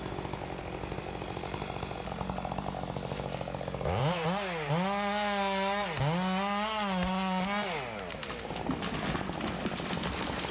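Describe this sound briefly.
Two-stroke chainsaw idling.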